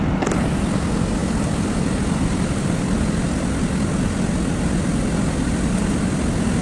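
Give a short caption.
Steady roar of a fast-flowing river running over rocks and rapids.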